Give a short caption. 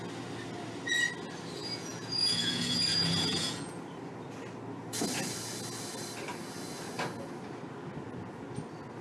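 Onboard running sound of a Kotoden 1300-series electric car (ex-Keikyu old 1000-series): steady wheel-on-rail rumble that slowly eases off.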